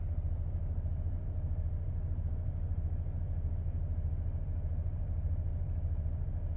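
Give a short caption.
Vehicle engine idling, a steady low rumble heard from inside the cab, with no change in speed.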